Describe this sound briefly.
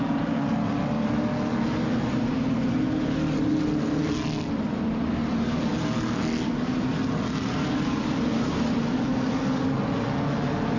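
A pack of stock cars racing on a short paved oval, many engines running together in a loud, steady drone whose pitch rises and falls as the cars lap through the turns and past the straight.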